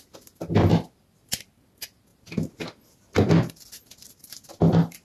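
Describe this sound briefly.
Handling sounds from rose cuttings being made by hand: leaves pulled off a green rose stem and cut stems set down on a hard tabletop. A few short rustling snaps and knocks, about four louder ones among small ticks, with quiet gaps between.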